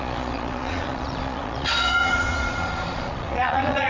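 A single bell-like chime rings out about two seconds in and fades over about a second and a half.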